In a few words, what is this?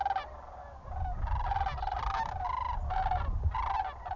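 sandhill crane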